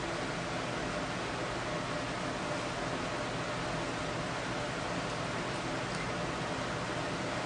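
Steady, even hiss of background noise with no distinct sounds in it.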